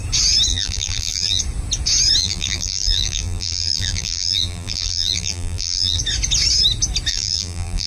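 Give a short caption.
Bird-trapping lure call played from a speaker.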